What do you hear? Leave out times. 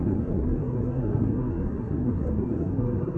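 Steady road and engine noise inside the cabin of a Toyota Land Cruiser cruising on a city road.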